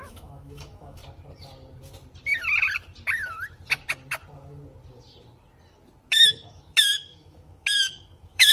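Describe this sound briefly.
Indian ringneck parakeets calling: wavering chirps and whistles first.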